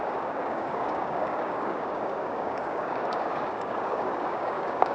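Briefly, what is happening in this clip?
Steady rush of river water flowing over a shallow riffle.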